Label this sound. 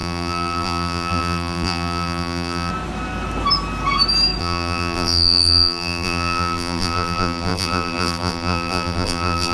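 backup alarm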